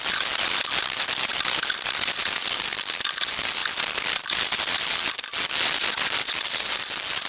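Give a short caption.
Hand touch-up sanding of a CNC-cut Baltic birch plywood sign with a sanding sponge: a steady scratchy scraping of quick back-and-forth strokes.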